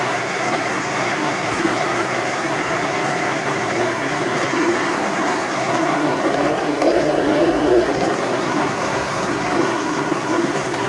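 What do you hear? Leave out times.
Small single-cylinder diesel engine running steadily, belt-driving a grass chopper, with a steady whine over the engine noise.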